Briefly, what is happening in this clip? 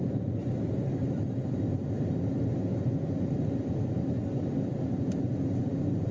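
Steady, low cabin noise inside a jet airliner in flight: the engines running and the airflow past the fuselage, heard through the cabin shortly after takeoff as the plane climbs over the city.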